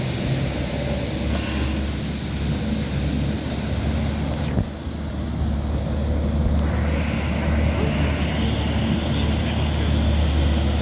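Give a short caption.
Waves breaking and surging, with a fishing boat's engine running as a steady low drone under the surf, and wind buffeting the microphone.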